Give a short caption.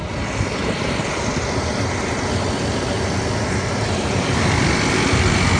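Compact Carrier air-conditioner condenser running in cooling mode: a steady low compressor hum under the rush of its fan, heard through an open window. The level swells and fades a few times.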